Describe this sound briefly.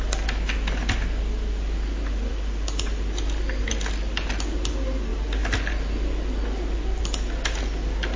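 Computer keyboard keys and mouse buttons clicking irregularly as shortcuts are pressed, over a steady low hum.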